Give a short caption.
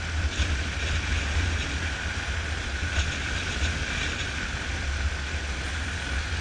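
Yamaha Fazer 250 single-cylinder four-stroke engine running steadily at cruising speed, under heavy wind rush on the camera microphone.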